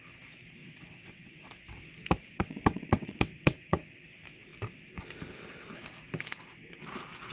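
Trading cards and a clear plastic card holder being handled on a tabletop: a quick run of sharp plastic clicks and taps about two seconds in, then lighter scattered ticks and light handling rustle.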